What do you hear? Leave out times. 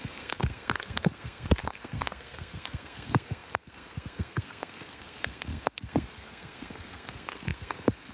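Heavy rain falling on a paved path, a steady hiss with frequent sharp, irregular hits of drops close by.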